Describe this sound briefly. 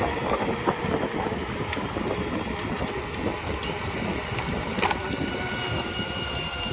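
Skateboard wheels rolling over asphalt with wind buffeting the microphone.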